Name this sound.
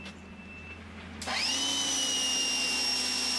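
pressure washer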